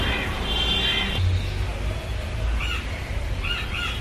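Birds calling: two harsh calls in the first second and a half, then three short calls in the second half, over a steady low rumble.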